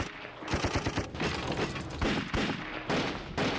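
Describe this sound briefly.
Sustained gunfire in a shootout: many pistol and rifle shots in quick succession, some in rapid runs like automatic fire, with only brief gaps.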